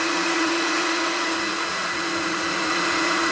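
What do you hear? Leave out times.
Electric heat gun running.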